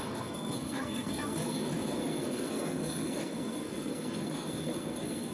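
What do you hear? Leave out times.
Bamboo train (norry) running on rails, heard from aboard: its small engine running and the wooden platform rumbling and rattling over the track, loud and dense.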